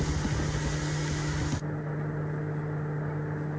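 Motorboat running at speed: a steady engine hum under a rush of wind and spray. The rushing cuts off suddenly about one and a half seconds in, while the engine hum carries on.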